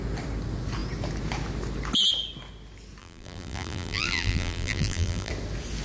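A pet parrot screeching in free flight: one loud, short, shrill call a little over one and a half seconds in, then a short run of quieter arching calls about two seconds later.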